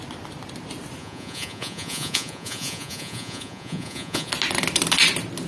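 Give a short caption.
A sheet of paper being folded and creased by hand: crackles, clicks and scrapes as fingers press down folds and slide along the sheet.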